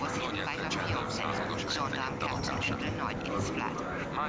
Páva St Budapest, Hungary, Europe - Holocaust Memorial Center
Recorded in the museum, using the English - Hungarian simultaneous narration provided via headphones and other voices inside the room.